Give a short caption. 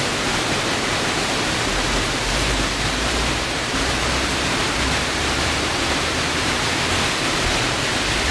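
Strong wind gusting across the microphone.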